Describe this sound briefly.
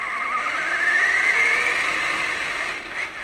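Radio-controlled truck driving on pavement, heard from its onboard camera: a motor and gear whine that rises and falls in pitch with speed, over a steady hiss of tyres and wind.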